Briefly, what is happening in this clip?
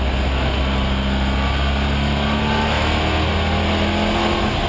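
AMC Javelin AMX race car's engine, heard from inside the stripped cabin at racing speed, its pitch climbing under acceleration and dropping on lifts and shifts several times, over a steady rush of wind and road noise.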